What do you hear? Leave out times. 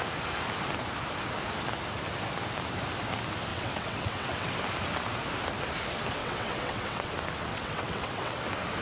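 Steady rain falling on leaves and wet pavement, with scattered individual drops.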